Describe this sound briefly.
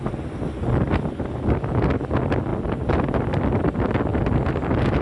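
Wind buffeting the microphone of a camera on a moving motorcycle, a steady rumbling rush with constant crackles, over the low noise of the engine and traffic.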